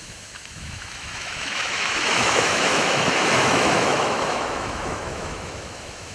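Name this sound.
waves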